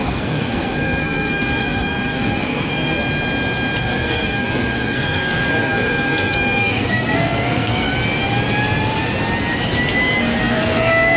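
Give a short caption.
N gauge model train motor singing an imitation VVVF inverter sound, made by a homemade microcontroller PWM controller without modifying the motor.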